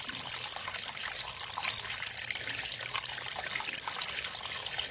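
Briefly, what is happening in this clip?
A steady, high hiss of outdoor background noise with a faint crackle through it, like trickling water.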